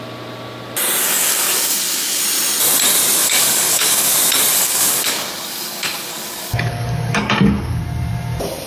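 Hand hammer striking a glowing steel hook stem held in a bench vise: six sharp, ringing blows about half a second apart. A steady hiss comes before them and a few clunks follow.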